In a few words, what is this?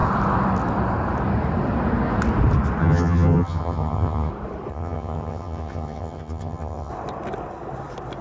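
traffic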